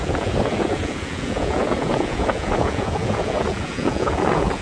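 Wind buffeting the microphone over breaking surf, in uneven gusts, with a split-second dropout just after the start.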